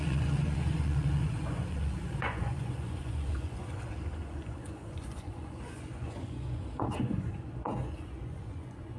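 Water pouring into a hot wok of beef mince and capsicum, followed by a wooden spoon stirring the mince, with three sharp knocks of the spoon against the pan: one about two seconds in and two close together near the end.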